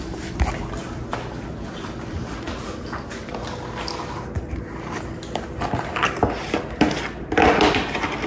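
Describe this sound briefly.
Scattered rustles, taps and clicks of vinyl decal sheets and plastic motorcycle body panels being handled and peeled on a countertop.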